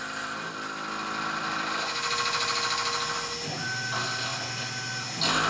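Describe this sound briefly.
A 38 mm insert face mill on a Tormach PCNC 1100 CNC mill cutting 304L stainless steel: the spindle's steady whine mixed with the sound of the cut.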